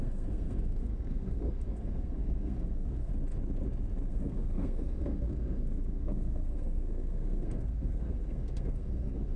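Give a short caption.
Steady low rumble of a vehicle driving along a road, with a few short clicks and knocks.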